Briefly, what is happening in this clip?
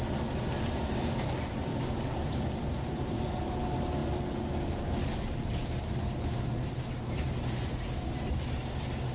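Scania N94UD OmniCity bus under way, heard from a seat inside: the diesel engine and ZF gearbox give a loud, steady low drone, mixed with road noise.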